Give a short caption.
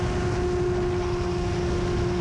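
Model airplane's engine and propeller running at a steady, unchanging pitch, heard close up from a camera mounted on the plane in flight, with air rushing over the microphone.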